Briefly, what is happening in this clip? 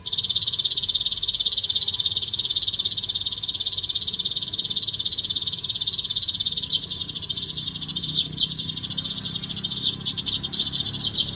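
Bird-trapping lure speaker playing recorded sparrow chirping.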